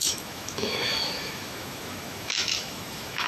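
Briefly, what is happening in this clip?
A few light clicks of small lock pins and springs being handled with tweezers and set down on a pin tray while a lock cylinder is disassembled.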